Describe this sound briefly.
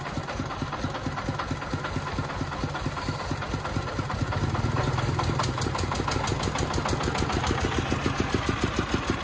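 The 33-horsepower single-cylinder diesel engine of a three-wheeled công nông dump truck, running near idle with a steady beat of firing strokes.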